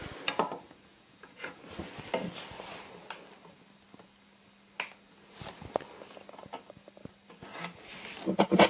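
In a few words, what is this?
handsaw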